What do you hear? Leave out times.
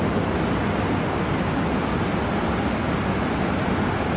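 Steady, loud din of sugar-factory process machinery.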